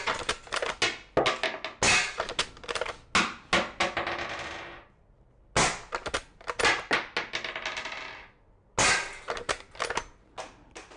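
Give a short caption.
Umarex Legends Cowboy lever-action CO2 BB air rifle firing a string of shots, each a sharp pop. Between shots come the metallic clacks of the lever being worked, which cycles the action and ejects the spent shell cartridge.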